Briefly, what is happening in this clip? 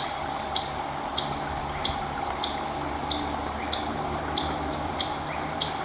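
Spotted Sandpiper giving a long, steady series of alarm calls.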